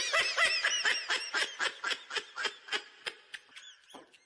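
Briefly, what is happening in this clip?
High-pitched children's giggling.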